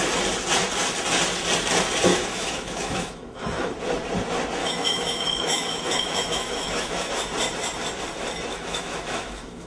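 Cereal box's plastic liner bag crinkling and rustling as it is torn open, then Honey Nut Cheerios rattling out of the box as it is tipped to pour.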